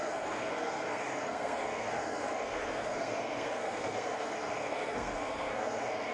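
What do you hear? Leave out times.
Propane hand torch burning with a steady, unbroken rush of flame, held on a copper boiler end plate to heat it to red heat for annealing.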